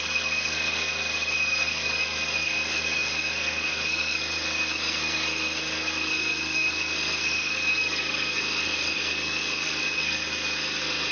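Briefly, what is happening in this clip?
Cummins QSM11 inline-six turbodiesel running steadily, held at about 1,600 rpm, with a steady high whine over the engine note.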